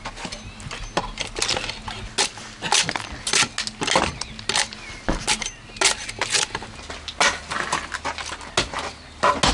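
Axe blows hewing split wooden shingle blanks: a series of sharp, irregularly spaced chopping strikes, about a dozen, with short pauses between them.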